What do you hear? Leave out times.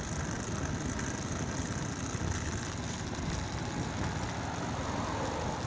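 Steady rumble of motor traffic and road noise heard from a bicycle riding along a city street.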